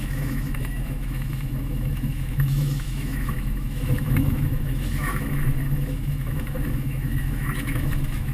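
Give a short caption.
Twin Suzuki outboard motors running steadily under way, a continuous low rumble mixed with the wash of the boat's wake.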